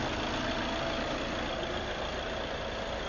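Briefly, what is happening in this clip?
Freshly rebuilt Audi 2.0 TDI four-cylinder diesel (engine code DESA) idling steadily just after its first start, running cleanly by the owner's account.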